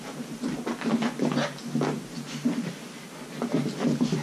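Two Belgian Malinois puppies playing and scuffling on a carpeted floor: scattered soft scratches and rustles.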